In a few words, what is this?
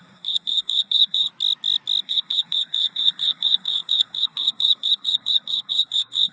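cricket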